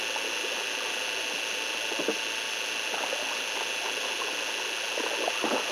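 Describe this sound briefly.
Canoe paddling on calm water: faint, scattered paddle strokes and light knocks against the hull under a constant high-pitched whine.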